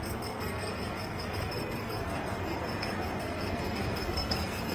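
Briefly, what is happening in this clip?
Toolpost grinder mounted on a lathe grinding a large rotating steel roll: a steady grinding hiss over the running lathe and grinder motor, with steady high whining tones that pulse rapidly.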